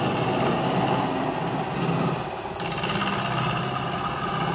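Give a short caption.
Wood lathe running while a hand gouge cuts into a spinning wooden blank, roughing it from octagonal to round: a steady motor hum under a rough, scraping cutting noise that drops out briefly several times as the tool leaves the wood.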